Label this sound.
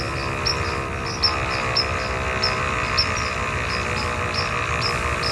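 warning siren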